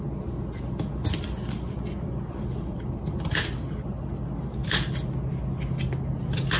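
Kitchen knife cutting through small red potatoes and striking a plastic cutting board: a couple of faint clicks, then three sharp loud clicks spaced a second or two apart.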